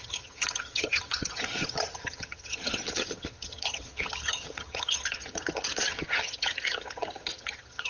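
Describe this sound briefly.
Bubblegum chewed right at a microphone.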